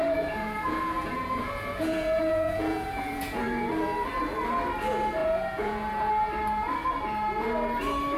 Temple Traditional Ceremony, Zoom H4n+ Soundman OKM II
Taipei City, Taiwan, August 2013